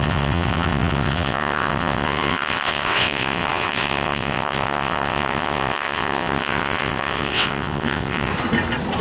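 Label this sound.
workover rig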